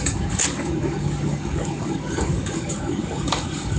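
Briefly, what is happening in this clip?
Cabin noise of a Boeing 737-900ER taxiing after landing, heard from inside the cabin: a steady low rumble and hum of the engines at low power and the wheels on the pavement.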